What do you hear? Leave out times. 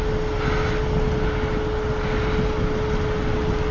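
Electric scooter riding at a steady speed: a steady high motor whine over a low rumble of wind and road noise.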